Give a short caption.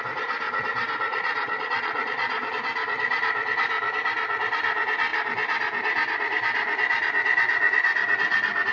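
H0-scale model trains running on the layout: a steady rolling and motor noise with a steady high tone, growing louder as a train of coaches passes in front.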